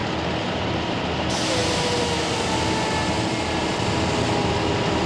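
Heavy truck running, heard from inside the cab: a steady drone of engine and road noise with a faint whine. About one and a half seconds in it turns suddenly brighter and hissier.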